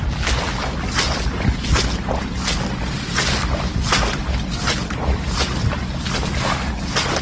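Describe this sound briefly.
Dry reeds and grass rustling and crackling as someone pushes into them and crouches, in irregular short crackles, over a low rumble of wind on the microphone.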